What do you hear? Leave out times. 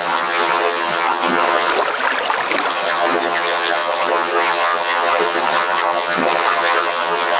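A river running steadily: a constant wash of water with many small splashes over it.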